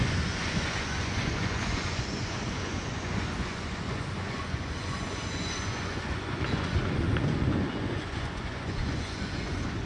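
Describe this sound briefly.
Diesel freight train passing.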